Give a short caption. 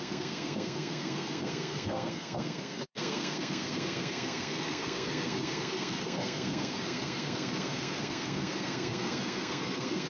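Industrial corn washing machine running: a steady rushing of water spray and air blowers over the mesh conveyor carrying the corn cobs.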